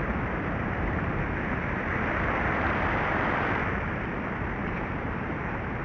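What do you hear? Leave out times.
Steady rushing of water pouring over a river weir, a continuous even roar.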